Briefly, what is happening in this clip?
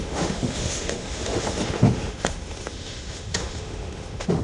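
Hands digging through loose compost to pull out sweet potato tubers: irregular rustling and scraping of soil, with a few light clicks and knocks.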